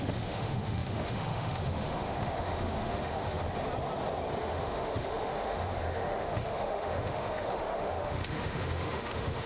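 Small propeller plane's engine and propeller running at high power, heard from inside the cabin as a loud, steady drone over a low rumble, during the ground roll on a dirt airstrip.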